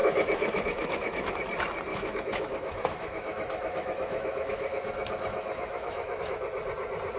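Lionel Polar Express toy train running on its track: a fast, even mechanical chugging with a steady whirr.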